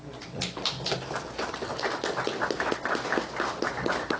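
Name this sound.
taps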